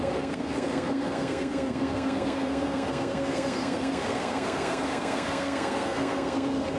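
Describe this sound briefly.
Autorack freight cars rolling past close by: loud, steady rumble and rattle of steel wheels on rail, with a steady droning ring over the rush.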